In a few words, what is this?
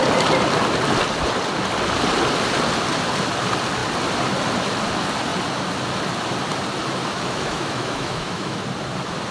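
river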